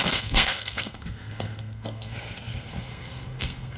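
Clear plastic bag crinkling under a hand for under a second, then quiet handling with a faint steady low hum and a single click about three and a half seconds in.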